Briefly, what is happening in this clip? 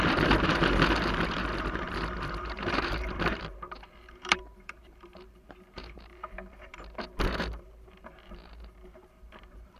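Wind rushing over the microphone of a bike-mounted camera while riding along a road.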